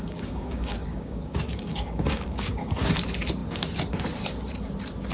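Thick white-glue slime stretched and pulled apart by hand, giving faint scattered crackles and small pops as it tears and air is worked into it to make it fluffy.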